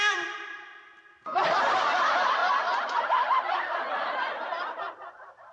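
Laughter from many voices at once, starting about a second in and fading out near the end.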